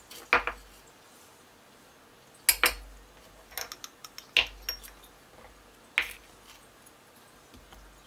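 Glass and ceramic bowls and plates set down one after another on a wooden cutting board: a series of sharp clinks and knocks a second or two apart.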